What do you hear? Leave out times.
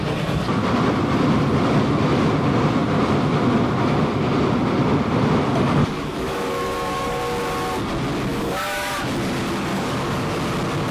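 Baldwin cog steam locomotive, Pikes Peak Cog Railway's Engine #4, working with steam and mechanical running noise.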